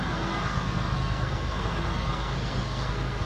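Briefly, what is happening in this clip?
CSX double-stack freight train rumbling steadily as its last cars roll away around a curve, slowly fading.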